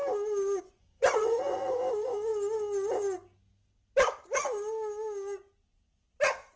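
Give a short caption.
German shepherd howling at passing fire truck sirens.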